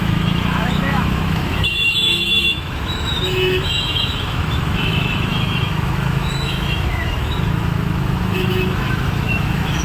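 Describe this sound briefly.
Busy street traffic: car and motorbike engines run steadily past.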